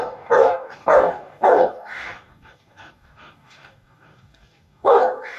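Rottweiler barking: a quick run of five barks, a pause of about two and a half seconds, then two more barks near the end.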